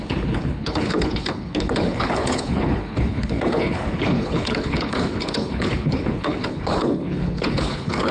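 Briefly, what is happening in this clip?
Heavy hail pelting a wooden deck and the lake: a steady hiss of falling hail with dense, irregular knocks and thuds of stones striking the boards.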